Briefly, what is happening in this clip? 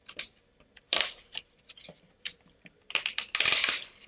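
Wooden parts of a Ugears Card Holder kit being handled and pressed together: scattered clicks and knocks of wood on wood, with several longer scraping rubs as pieces are pushed into place.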